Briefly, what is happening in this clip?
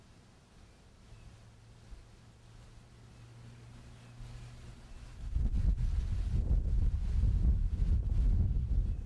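Wind buffeting the camera microphone.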